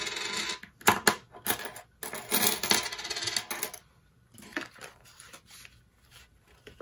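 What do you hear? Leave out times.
Coins tipped out onto a hard tabletop, clinking and clattering, amid the rustle of paper cash envelopes and banknotes being handled. The sound comes in short, separate bursts with quiet gaps.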